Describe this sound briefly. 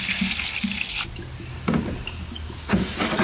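Coolant poured from a plastic jug into a car's plastic coolant expansion tank while refilling the cooling system after a radiator replacement.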